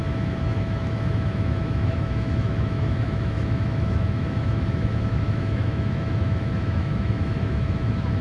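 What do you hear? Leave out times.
Cabin noise of a Boeing 787 climbing after takeoff: a steady deep drone from its twin turbofan engines and the rushing airflow, with a thin steady tone running through it.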